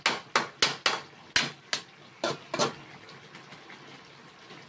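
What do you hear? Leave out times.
Metal ladle clanking and scraping against a metal wok as a coconut-milk pork stew is stirred.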